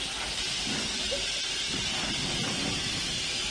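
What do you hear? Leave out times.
Steam locomotive venting steam with a steady, even hiss.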